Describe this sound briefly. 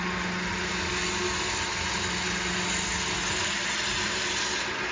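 End mill on a CNC milling machine cutting an aluminium block under flood coolant: a steady cutting tone over a hiss.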